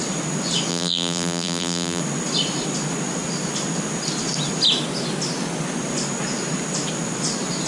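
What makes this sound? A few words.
birds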